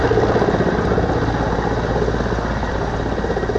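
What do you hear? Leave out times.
Mi-17 military helicopter landing, its rotor and turbine engines running loud and steady with a low, rhythmic beat of the blades.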